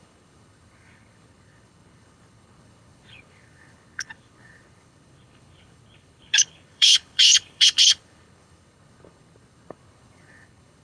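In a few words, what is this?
francolin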